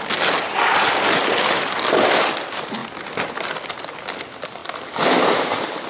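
Rustling and crinkling of material being handled, in two spells, with a single knock about two seconds in.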